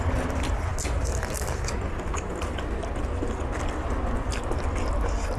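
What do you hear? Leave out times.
Close-up chewing and biting of a spicy rice-noodle salad with fresh lettuce leaves, with crunching and many wet mouth clicks.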